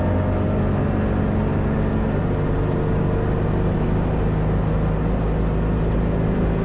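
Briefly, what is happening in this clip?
Hyundai Elantra N's turbocharged 2.0-litre four-cylinder heard from inside the cabin, pulling hard on a race track.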